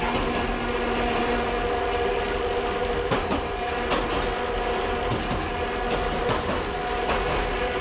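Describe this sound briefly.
Hankai Tramway Mo161-class tram running, its nose-suspended (tsurikake) traction motors giving a steady hum over the wheel-on-rail noise.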